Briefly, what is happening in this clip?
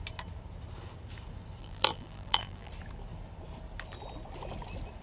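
A hooked fish being netted against a seawall.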